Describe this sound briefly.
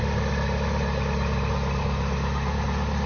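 Zenvo TSR-S's twin-supercharged V8 catching with a brief flare and settling into a steady idle.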